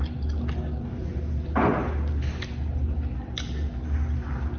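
Close-miked eating sounds: small wet clicks and smacks as meat is pulled off a sauced chicken wing with the fingers and eaten, with one louder squelch about two seconds in.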